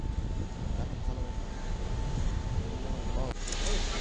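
Busy airport ambience: a low rumble with background voices and a steady faint hum. It cuts off abruptly about three and a half seconds in and gives way to noisier curbside sound with a few clicks.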